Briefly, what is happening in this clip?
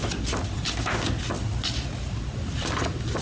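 A scattering of faint rustles and small ticks of a book being opened and its pages handled, over a low steady hum.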